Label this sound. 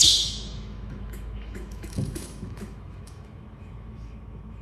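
monkey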